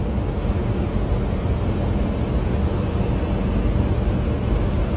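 Steady noise of a jet airliner on final approach: an even, deep rush without a distinct engine whine.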